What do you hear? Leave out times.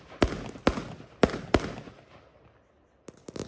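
A Winda Pulse Pounder 200-gram, 50-shot consumer fireworks cake firing loud reports. The shots come in quick volleys of several sharp bangs.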